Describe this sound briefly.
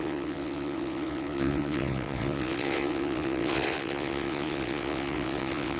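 Ceiling linear strip roll forming machine running, metal strip feeding through the forming rollers: a steady machine hum with a held tone that breaks off and returns a few times, and several short knocks along the way.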